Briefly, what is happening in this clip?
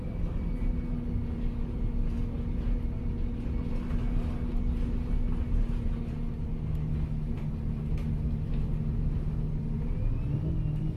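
Alexander Dennis Enviro200 single-deck bus heard from inside the cabin while under way.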